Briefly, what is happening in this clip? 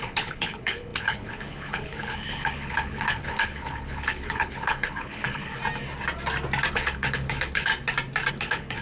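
Egg, milk and sugar being beaten by hand in a bowl: a utensil clicks and taps rapidly and continuously against the bowl's sides.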